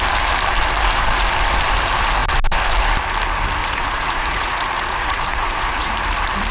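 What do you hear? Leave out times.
Sugar-and-water syrup in a nonstick frying pan coming to the boil.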